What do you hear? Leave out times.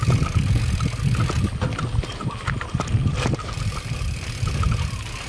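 Wind buffeting the microphone of a moving bike, with irregular knocks and rattles as it jolts over a rough dirt track.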